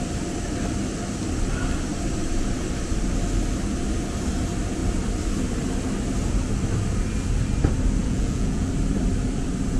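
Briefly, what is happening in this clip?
Inside a Muni Metro light-rail car as it rides: a steady low rumble with a faint steady whine and a couple of light clicks.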